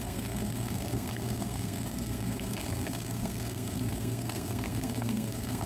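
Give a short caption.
Foaming cleaning product in a glass beaker fizzing steadily and faintly as its bubbles rise and pop while it reacts with the test liquid.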